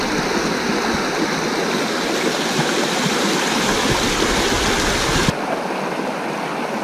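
A mountain river (the upper Auspiya) running over stones, with a steady rushing sound. It drops suddenly to a quieter level about five and a half seconds in.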